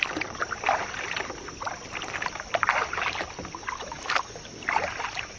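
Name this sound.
kayak paddle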